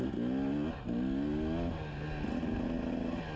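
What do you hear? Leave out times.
Dirt bike engine revving hard, its pitch climbing and dropping again and again as the rider throttles and shifts through the gears at speed, with a low rush of wind and road noise underneath.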